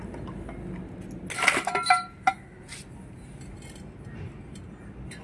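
Metal clinking as a spanner and small steel parts knock against an aluminium engine crankcase half: a few sharp, briefly ringing clinks about two seconds in, then light ticks and clicks as a bolt is worked.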